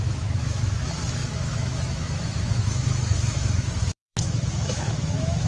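Steady low rumbling noise that drops out for a split second about two-thirds of the way through.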